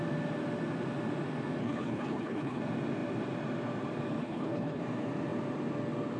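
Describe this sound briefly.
Electric dryer blowers on a Karcher Opti Wash 8000 car-wash gantry running, heard from inside the car.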